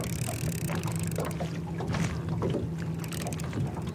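Small boat's motor humming steadily, with water splashing and lapping against the hull while the boat is being positioned.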